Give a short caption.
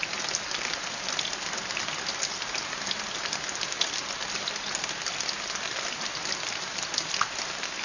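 Steady rain falling on a surface: an even hiss scattered with many small, sharp drop ticks.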